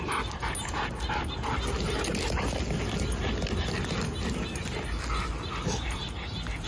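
A pug panting in quick, even breaths, about three a second.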